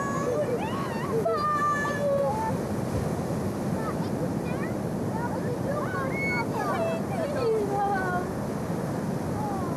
Scheveningen, beach, Lentezon
recorded at the beach on 21th of March 2010